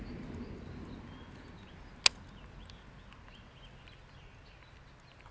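Low rumble of water and handling noise from a kayak, fading over the first two seconds, then one sharp knock a little past two seconds in, the loudest sound; faint bird chirps behind it.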